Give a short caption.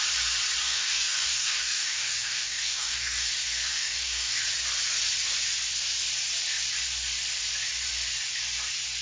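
Battered cauliflower pieces frying in hot oil in a pan, sizzling steadily.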